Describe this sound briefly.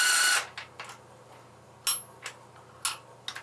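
Cordless drill spinning a Lee Deluxe Quick Trim cutter on a Lee Loadmaster progressive press as .223/5.56 brass is sized and trimmed.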